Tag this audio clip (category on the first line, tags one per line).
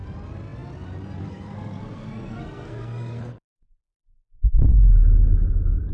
Sound effects > Other mechanisms, engines, machines
explosion
nuke
weapon
space-cannon
shockwave
mass-destruction
orbital-strike